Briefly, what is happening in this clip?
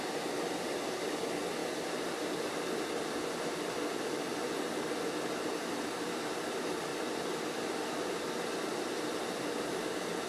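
Spray booth extractor fan running steadily, with six short hisses of an aerosol can of primer.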